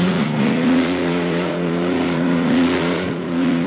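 Old Chevrolet pickup's engine revving hard, its pitch rising and wavering, dipping about three seconds in, then held steady and high near the end. The truck is bogged down nose-first in the mud pit, so the engine is spinning the wheels without moving it forward.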